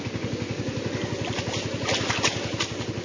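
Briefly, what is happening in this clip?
Tractor engine running steadily with an even, rapid beat, plus a few short sharp knocks over it.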